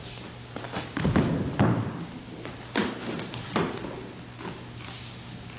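A string of thuds and knocks from a physical scuffle on a stage, with one performer ending up on the floor. There are about half a dozen impacts, the heaviest close together about one and a half to two seconds in, then single knocks near three and four seconds, all over a steady low electrical hum.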